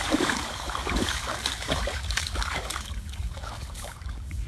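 Water splashing and trickling as a series of small, irregular splashes, busiest in the first few seconds and easing off toward the end.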